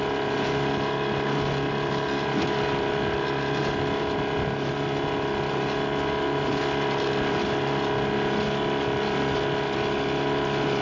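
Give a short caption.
Mercury outboard motor running steadily at an even pitch, driving a small aluminium dinghy along, over a steady wash of water and wind noise.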